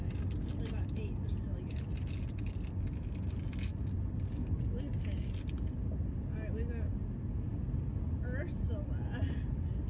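Steady low road rumble inside a moving car's cabin. Over it, for roughly the first six seconds, come rapid crinkling and rustling of plastic packaging as a toy figure pack is opened.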